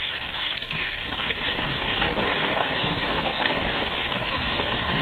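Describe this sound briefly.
Scuba diver's regulator exhaust bubbling, heard underwater through a GoPro helmet camera's housing.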